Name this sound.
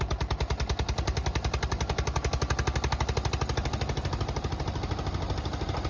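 tractor engine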